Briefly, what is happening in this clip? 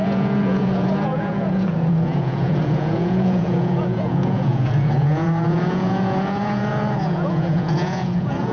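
Several dirt-track racing cars' engines running hard, overlapping, each revving up and dropping in pitch again and again as the cars race around the circuit.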